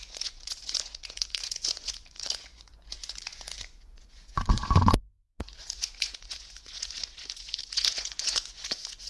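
Close-up crinkling of a plastic chocolate-bar wrapper being squeezed and handled right at a condenser microphone, a dense run of sharp crackles. About four and a half seconds in, a loud low bump is followed by a moment of silence, then the crinkling starts again.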